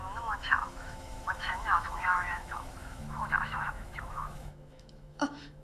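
Speech: a woman talking on a phone call, with faint steady low tones held underneath.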